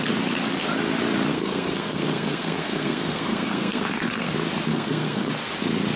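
Domestic cat purring faintly in a steady low rumble, with a few faint crunching clicks as it chews a wheat cracker.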